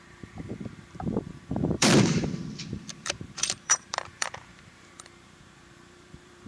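A single rifle shot from a 7mm-08 bolt-action rifle, a sharp crack with a long rumbling echo trailing off. It is followed about a second later by several quick sharp clicks as the bolt is worked.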